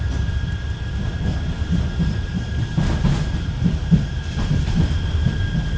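Manchester Metrolink tram heard from inside the passenger cabin, running with a steady low rumble and a faint steady whine.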